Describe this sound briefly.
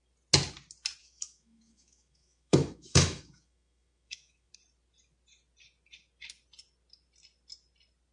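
Scattered small metal clicks and knocks from a chrome shower diverter being unscrewed with an adjustable wrench and taken apart by hand.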